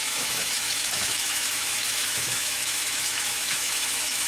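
Stuffed chicken breasts frying in hot oil in a pan, a steady sizzle and crackle as the second side browns.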